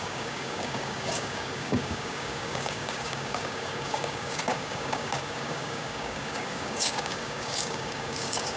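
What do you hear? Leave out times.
Blind-box packaging handled by hand: a small cardboard box is opened with sparse clicks and rustles.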